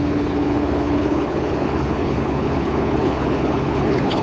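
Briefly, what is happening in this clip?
Diesel engine of heavy earthmoving machinery running steadily.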